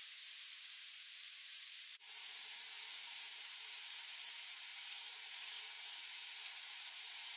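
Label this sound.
compressed air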